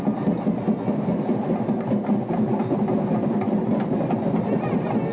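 Dense, rhythmic din of festival drumming mixed with crowd noise, beating fast and evenly throughout.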